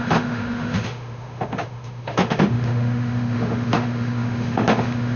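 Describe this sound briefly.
A hand screwdriver working screws out of an LED TV's plastic back cover: scattered light clicks and knocks of the tool, screws and casing.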